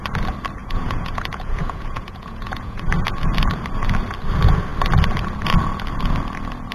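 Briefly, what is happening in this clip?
Wind buffeting and road jolts on the microphone of a camera riding on a moving bicycle: irregular low thuds and rattles that come in clusters.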